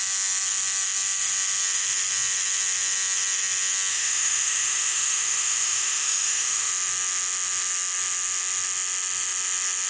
Sound effects > Objects / House appliances
An Oral-B electric toothbrush turning on, running and turning off.